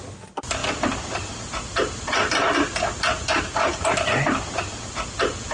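Irregular light clicks and taps, a few a second, of a wiring harness and its plastic connectors knocking and rubbing against the car body's metal as the harness is fed by hand through the headlight bucket and J-tube. A brief silent gap just after the start.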